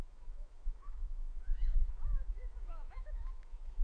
Soundscapes > Nature
children playing in the lake
children in the lake playing
children, field-recording, river, water